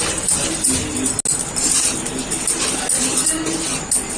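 A metal spoon scraping and clinking against a metal kadhai as a dry, crumbly mix of roasted gram flour and sugar is stirred, with a sharp scrape every half second or so. The loudest scrape comes near the end.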